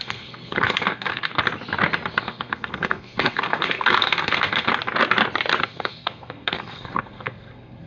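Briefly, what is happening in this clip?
Plastic flour bag crinkling and crackling as it is tipped and shaken to pour wheat flour into a plastic bowl.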